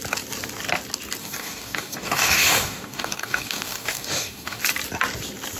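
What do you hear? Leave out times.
Hands crumbling baking-soda-coated green floral foam, and breaking and pressing blocks of gym chalk into powder: irregular soft crunches and crackles with powdery rustling.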